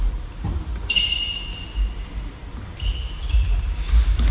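A whistle blown in a sports hall over a low steady rumble: one blast of about a second, starting about a second in, then a shorter, weaker one about three seconds in. The blowing fits a referee's whistle starting a floorball penalty shot, with a lone player facing the goalkeeper.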